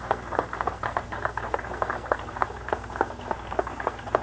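Audience clapping: many quick, sharp claps, several a second.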